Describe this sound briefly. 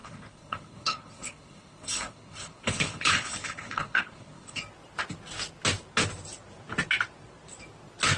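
Green peas dropped by hand into an aluminium pressure cooker pot holding rice: scattered, irregular light clicks and taps.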